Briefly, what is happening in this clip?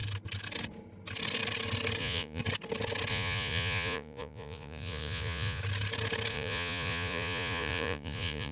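A gouge cuts a spinning apple wood bowl blank on a Rikon wood lathe, with the lathe's motor humming underneath. For the first part the cutting noise keeps breaking off for moments.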